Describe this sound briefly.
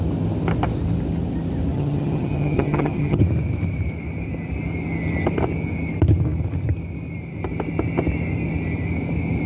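Aerial fireworks going off: a series of bangs at irregular intervals, over steady wind rumble on the microphone.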